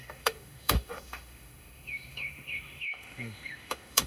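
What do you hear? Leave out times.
Small birds chirping repeatedly over steady background noise.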